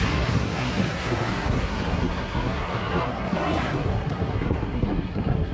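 Storm waves crashing against the lakeshore and sending spray over the railing, with a big splash right at the start and another surge about three seconds in. Strong wind buffets the microphone throughout as a low rumble.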